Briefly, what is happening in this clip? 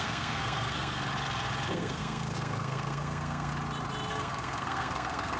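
Engine of a homemade tracked carrier running steadily as the machine crawls along.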